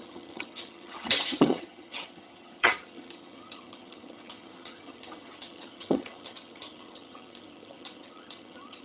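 Irregular sharp clicks and ticks, several a second, over a steady hum, with a few louder knocks about one and a half, two and a half and six seconds in: aquarium noises picked up through the tank.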